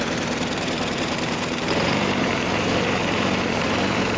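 Craftsman lawnmower engine running steadily on gasoline vapor drawn from a jug through its air intake, rather than on liquid fuel. About one and a half seconds in its note shifts and it grows louder as the air valve on the intake is adjusted.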